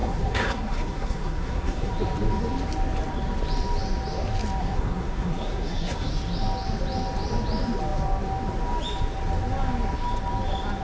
hokokuji temple, bamboo forest, kamakura, japan - diving through deep greenish blue